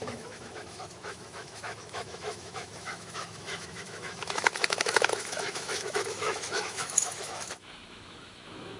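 Dogs panting in quick, even breaths, loudest about halfway through, then dropping off abruptly near the end.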